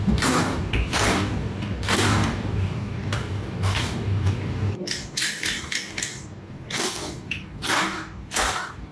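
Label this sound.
bottle capper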